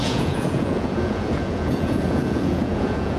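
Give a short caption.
Coal train's gondola cars rolling past steadily: a continuous rumble with wheels clattering over the rail joints.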